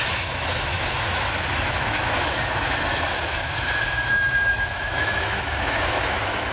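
Antonov An-124 Ruslan landing, its four turbofan engines giving a steady jet roar. A high whine comes up about three and a half seconds in as it rolls out on the runway.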